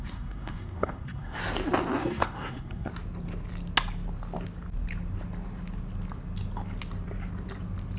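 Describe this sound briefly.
Mouth sounds of chewing and biting soft tropical fruit (rambutan, lansones, mangosteen), with scattered sharp clicks and cracks as fruit rinds are peeled by hand.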